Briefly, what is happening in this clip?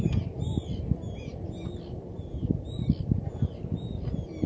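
Birds calling: many short, quick calls in a rapid, overlapping series. Wind rumbles on the microphone underneath.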